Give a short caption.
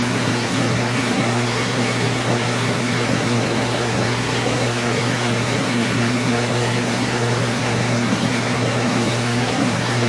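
Steady machine hum with an even hiss over it and no changes, like a fan or ventilation running.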